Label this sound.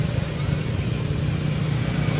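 vehicle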